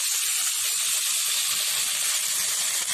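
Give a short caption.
Cut hog plum (amra) pieces sizzling loudly in hot mustard oil in a wok, just after going into the pan.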